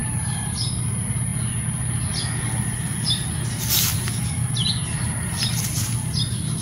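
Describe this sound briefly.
Outdoor ambience: a steady high-pitched drone over a low hum.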